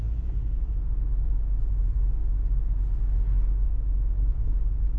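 Camper van driving along a town street, heard from inside the cab: a steady low rumble of engine and road noise.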